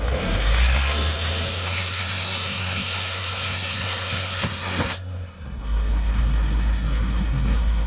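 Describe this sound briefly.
Atlas Copco XAS portable diesel air compressor running while the air spade is test-fired.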